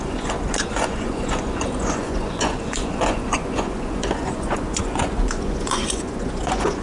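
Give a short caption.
Close-up eating of a spicy Thai papaya salad tray with seafood: steady chewing with many small crunches and wet clicks of the mouth.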